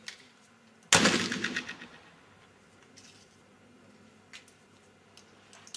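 A black powder pistol fires one loud shot about a second in, its report breaking into a fluttering echo that dies away over about a second. Faint pops are heard before and after it, and another shot goes off right at the end.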